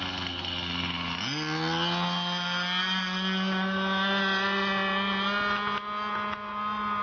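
Tower .75 two-stroke glow engine on an RC airplane, swinging a 12x6 propeller, runs at low throttle and is opened up sharply about one and a half seconds in. Its pitch jumps, then creeps slowly higher and holds at a steady high-revving buzz as the plane climbs away.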